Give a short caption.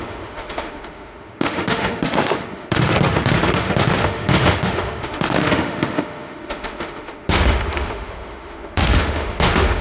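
Aerial firework shells bursting in rapid volleys of sharp bangs, each with an echoing tail.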